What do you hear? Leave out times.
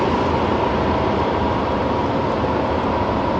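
A passing bulk cargo ship's engine and propeller running.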